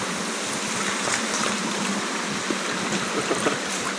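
Shallow river flowing: a steady, faint rush of moving water.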